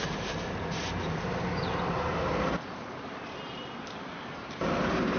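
Steady low rumble of a car's cabin. About two and a half seconds in it cuts abruptly to quieter outdoor ambience with a brief thin high tone, then the louder cabin rumble returns near the end.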